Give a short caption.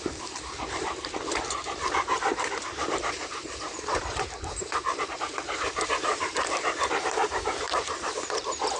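A dog panting steadily and faintly, with scattered light clicks.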